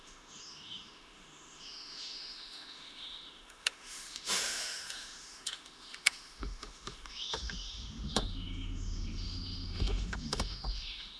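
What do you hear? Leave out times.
Birds chirping and singing in the background.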